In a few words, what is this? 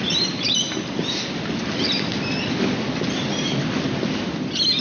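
birds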